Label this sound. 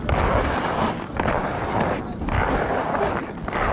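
skis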